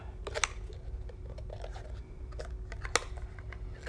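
A few light clicks and taps, the sharpest just after three seconds, over a faint steady hum.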